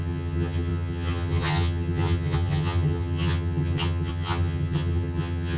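Biting and chewing crispy-coated fried chicken: irregular crunches, the loudest about one and a half seconds in, over a steady low hum.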